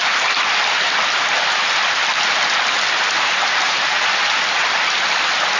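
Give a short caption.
Steady, even rain-like hiss with faint scattered ticks, unchanging throughout.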